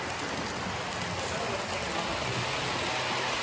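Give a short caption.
OO gauge model trains running along the layout's track: the wheels rolling over the rails make a steady, even noise with no breaks.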